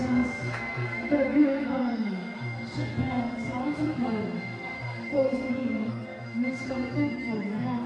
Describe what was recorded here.
Muay Thai fighting part 2 in CM Boxing Stadium